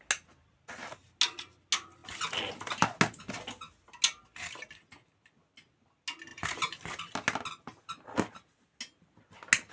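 Irregular metallic clattering and rattling in uneven bursts with sharp clicks, pausing briefly midway and stopping shortly before the end.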